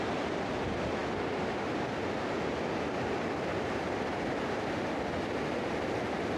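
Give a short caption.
Barachukki Falls on the Kaveri (Cauvery) river in heavy flow: a steady, loud rush of water pouring over the rocky falls.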